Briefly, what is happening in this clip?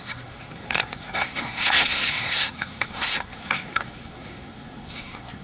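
Handling noise on a handheld camera: irregular scrapes and rubs against the device.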